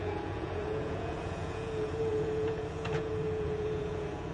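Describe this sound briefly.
Doosan wheeled excavator's diesel engine and hydraulics running steadily with a constant whine over a low rumble while it digs earth and loads a dump truck, with a few sharp knocks.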